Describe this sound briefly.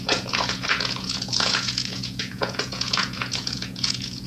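Wet squishing and crackling of thick soap lather as hands rub and squeeze a bar of soap, in quick irregular strokes.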